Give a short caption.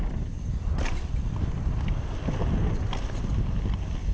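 Wind rushing over a GoPro's microphone on a fast mountain-bike descent, with the bike rattling and its tyres clattering over wooden boardwalk planks and dirt in many short knocks.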